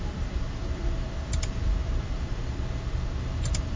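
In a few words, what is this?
computer mouse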